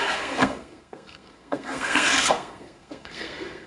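Steel taping knife scraping wet joint compound across drywall tape in two long strokes, then a fainter short one near the end. The blade is being pressed down on the tape's outer edge to feather the compound flat so no ridge is left.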